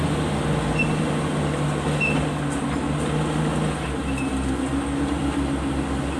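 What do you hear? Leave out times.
Crawler bulldozer's diesel engine running steadily under load, its pitch shifting a couple of times.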